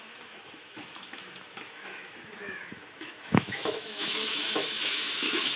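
Wet onion and masala paste being mixed by hand in a large aluminium pot. There is a knock about three and a half seconds in, then a louder steady hissing mix from about four seconds in.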